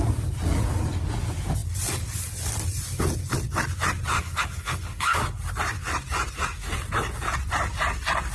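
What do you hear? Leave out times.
Fingers and nails tapping and scratching fast on a fluffy shag rug, a rapid run of light taps.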